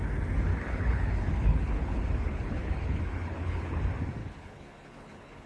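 Steady low rumble of road traffic outdoors, dropping to a quieter, even hum about four seconds in.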